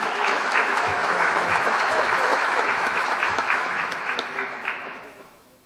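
Audience applauding in a large hall, with a few voices mixed in, dying away about five seconds in.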